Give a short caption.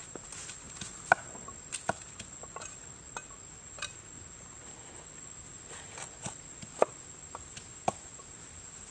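Irregular chopping knocks of a cleaver slicing cucumber and a wooden pestle pounding in a mortar.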